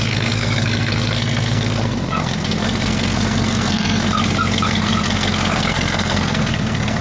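1979 Ford F-150's 460 big-block V8 running steadily, its tone shifting slightly about two seconds in.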